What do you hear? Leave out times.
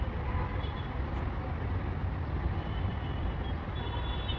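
Steady low rumble of road traffic heard from a height.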